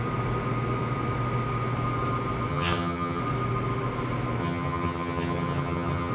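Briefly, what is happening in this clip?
Steady whir and hiss of a cleanroom's ventilation, with a constant hum and a few steady tones.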